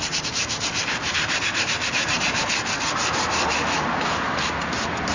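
Plastic-bristle brush scrubbing a suede boot with cleaning gel in quick back-and-forth strokes, about six a second. About four seconds in, the strokes slow down.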